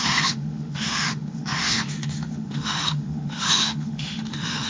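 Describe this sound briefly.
No. 11 hobby-knife blade scraping the burr off the sanded edge of a thin plastic airfoil template.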